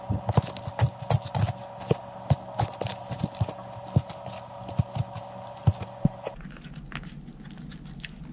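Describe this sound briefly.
Wooden chopsticks clacking and tapping against a disposable noodle bowl while instant black bean noodles are tossed in their sauce.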